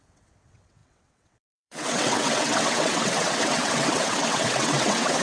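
Shallow, fast stream rushing and splashing around a pair of wellington boots standing in it: a loud, steady rush of water that starts suddenly about one and a half seconds in, after near silence.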